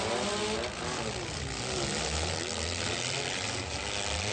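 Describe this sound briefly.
Several compact demolition-derby cars' engines running and revving together, their pitches repeatedly rising and falling as the cars manoeuvre in the dirt arena.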